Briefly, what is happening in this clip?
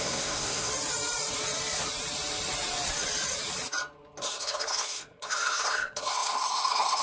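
Angle grinder grinding a steel blade clamped in a vise, a steady harsh hiss, which after a few abrupt cuts gives way to the back-and-forth rasp of a hand file on the steel.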